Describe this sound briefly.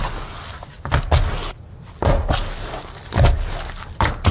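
A very wet dish towel being slapped down and wiped across a wooden table.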